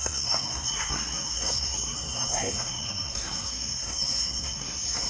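Night insects, crickets and the like, keeping up a steady high-pitched chorus, with a few faint clicks beneath it.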